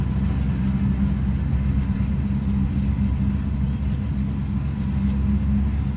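Steady low mechanical hum, like a motor running, unchanging throughout.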